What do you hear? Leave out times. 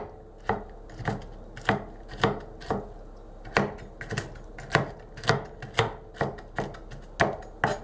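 Ulu knife rocking through walnuts in a hollowed chopping bowl.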